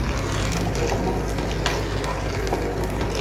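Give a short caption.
A spatula stirring milk and sugar in a wide pan: soft swishing with a few faint light clicks against the pan, over a steady quiet hiss.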